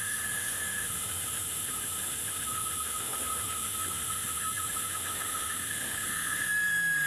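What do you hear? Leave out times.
Steady dusk chorus of calling insects and frogs: several high, continuous trills overlap.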